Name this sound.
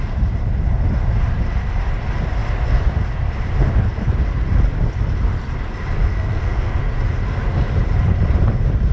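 wind noise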